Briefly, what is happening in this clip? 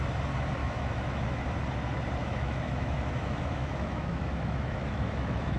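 Heavy truck engines running steadily.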